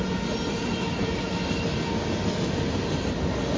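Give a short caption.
Freight train cars rolling past close by: a steady loud rumble and clatter of steel wheels on the rails, with a few steady high squealing tones from the wheels over it.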